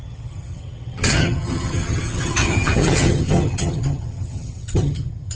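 Passenger lift's glass flap doors moving with a rattle that starts suddenly about one and a half seconds in, with several sharp knocks, after a low steady hum.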